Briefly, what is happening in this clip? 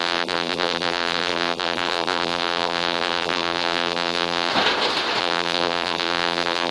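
Hail and rain pelting muddy ground and puddles: a dense, steady patter with many sharp ticks of hailstones striking.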